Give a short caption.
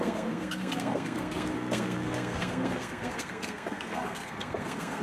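Footsteps on a pavement.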